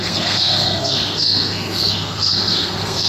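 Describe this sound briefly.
Birds chirping over and over in short, quick high notes.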